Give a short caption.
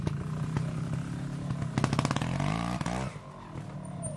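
Trial motorcycle engine revving up and down in repeated throttle bursts as it works through a section, with scattered knocks and clatter.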